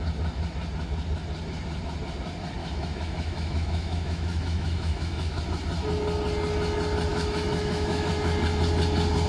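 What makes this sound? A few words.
train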